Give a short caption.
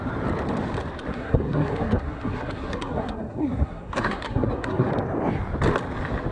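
Mountain bike rolling fast over hard-packed dirt jumps and berms: a steady rush of knobby tyres on dirt, broken by frequent knocks and rattles from the bike as it lands and pumps through the rollers.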